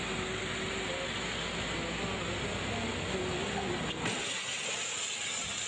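Busy street traffic: a steady, dense noise of vehicle engines and tyres. A single knock comes about three and a half seconds in, after which the low rumble drops away.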